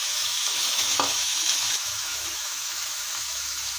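Marinated fish steaks sizzling steadily in a little oil on a flat tawa while they are turned over with a metal spatula, with a short knock of the spatula about a second in.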